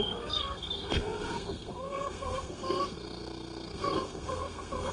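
Chickens clucking: short calls repeating every half second or so, with one sharp click about a second in.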